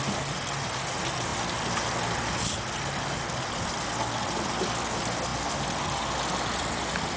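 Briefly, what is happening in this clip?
A boat's engine idling with a steady low hum under a constant hiss.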